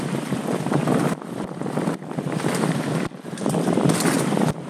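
Wind rushing over the microphone of a Rylo 360 camera on a mountain bike descending a dirt trail, mixed with tyre and bike rattle noise. The rush drops away sharply for a moment every second or two.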